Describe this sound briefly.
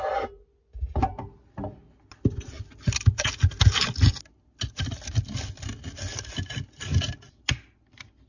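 Handling noise close to the microphone: hands scraping, rubbing and knocking around it in irregular bursts.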